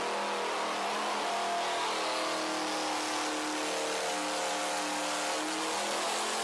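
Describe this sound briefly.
Devel Sixteen's quad-turbo V16 engine running hard on an engine dyno.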